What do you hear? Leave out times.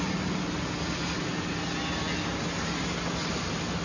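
Woodmaster four-axis CNC mortise-and-tenon milling machine running, its spindle motors giving a steady hum.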